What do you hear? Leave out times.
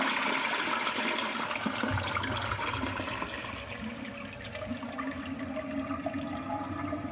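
Rushing water.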